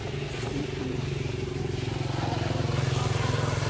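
A steady engine-like hum with a fine regular pulse, growing a little louder about two and a half seconds in.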